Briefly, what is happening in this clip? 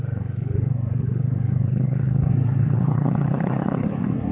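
Honda CB500X's parallel-twin engine, with a GPR Furore Nero exhaust, heard on board while riding.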